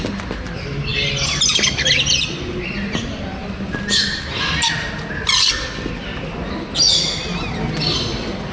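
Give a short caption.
Many aviary birds chirping and squawking together, short high calls overlapping densely.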